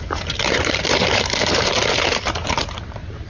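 Clear plastic bread bag crinkling as it is handled, a dense run of crackles that dies away about three seconds in.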